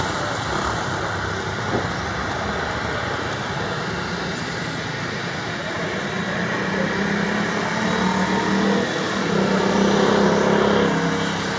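Twin Pratt & Whitney PW530A turbofans of a Cessna Citation Bravo business jet running at low taxi power: a steady rushing jet noise that swells for a few seconds partway through.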